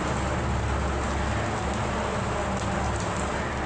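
Maggi noodle omelette frying in oil on a flat griddle pan: a faint, steady sizzle with a few small ticks and pops.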